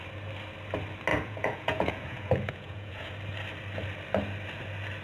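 A spoon stirring and breaking up minced meat browning in a stainless steel pot, with a quick run of sharp knocks and scrapes against the pot between about one and two and a half seconds in, and one more knock near the end. The meat is frying dry before the tomato passata goes in.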